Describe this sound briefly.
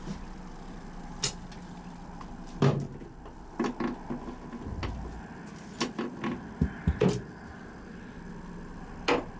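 Scattered sharp knocks and clicks of fishing gear being handled on a boat, over a low rumble.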